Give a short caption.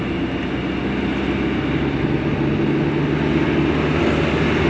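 Car driving along a town street, heard from inside the cabin.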